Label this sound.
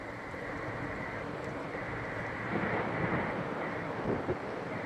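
wind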